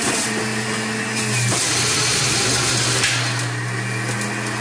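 PowerXL self-cleaning centrifugal juicer running loud with a steady motor hum while carrots are pressed down the feed chute. A coarse grinding noise swells from about a second in to past three seconds as a carrot is shredded, then eases back.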